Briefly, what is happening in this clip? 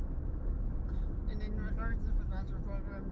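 Steady low rumble of road and engine noise heard inside a moving car's cabin.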